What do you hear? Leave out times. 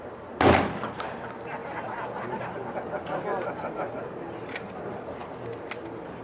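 12-gauge shotgun shots at skeet doubles.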